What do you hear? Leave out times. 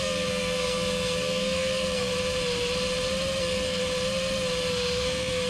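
FPV quadcopter's four Emax ECO 2207 1900kv brushless motors spinning HQ V1S propellers: a steady propeller whine over a lower hum, held near one pitch with small dips and rises as the throttle is eased.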